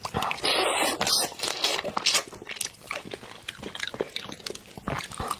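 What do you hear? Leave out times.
Close-miked eating of large red prawns: prawn shells crackling and tearing as heads are pulled off and bodies peeled, mixed with sucking and chewing at the mouth.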